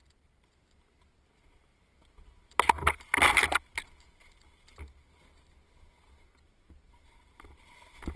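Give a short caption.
A snowboard sliding and scraping over snow on a steep slope.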